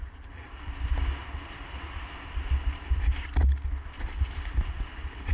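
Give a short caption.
Mountain bike riding fast down a gravel forest trail: wind rumbling on the camera mic over a steady rush of tyres on loose gravel. Sharp knocks from the bike hitting bumps come now and then.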